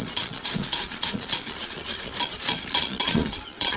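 Peeled white radish (mooli) rubbed by hand down a flat stainless-steel grater, a rhythmic rasping at about three strokes a second.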